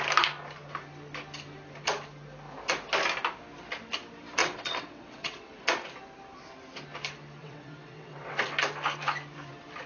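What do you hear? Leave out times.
Small wooden tabletop foosball game in play: the ball and the little players knocking and clacking as the rods are jerked and spun, in irregular clicks and knocks, some in quick flurries.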